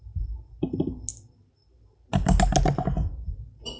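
Typing on a computer keyboard in two bursts: a few scattered keystrokes, a short pause, then a quick run of clicks a little past halfway.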